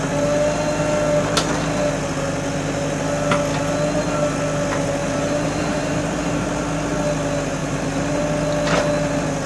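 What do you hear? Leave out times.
JCB 3DX backhoe loader's diesel engine running steadily under the working hydraulics as the backhoe bucket digs out a tree stump.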